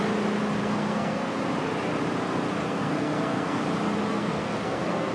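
Fire apparatus diesel engines idling at the scene: a steady low hum over city street noise. A faint held low tone in it fades out about halfway through.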